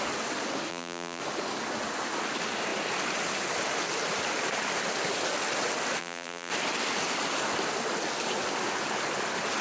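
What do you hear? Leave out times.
Creek water running over a rocky bed in shallow riffles and small rapids: a steady rush.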